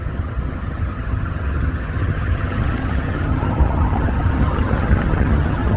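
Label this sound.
traffic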